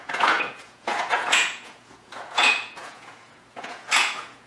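Small boxed brake pads and parts being pulled out of a cardboard shipping box: four short rustling clatters of cardboard and hard parts knocking together, about a second apart.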